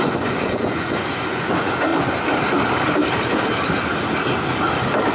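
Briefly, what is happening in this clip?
Carriage wheels of a steam-hauled train clattering over rail joints, with a steady rumble and wind rush at an open carriage window.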